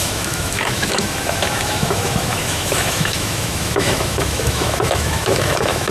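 Scattered plastic clicks and light knocks from an electric sandwich maker as bread buns are set on its plates and its lid is shut and pressed down. The sharpest click comes a little past the middle.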